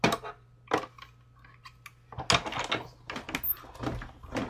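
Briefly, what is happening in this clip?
Taps and clacks of plastic cutting plates and metal dies being handled and set down on a manual die-cutting machine.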